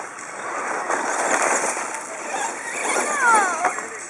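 Brushless electric RC truck driving on dirt, a rushing motor-and-tyre noise that swells and eases. Near the end its motor whine falls in pitch as it slows.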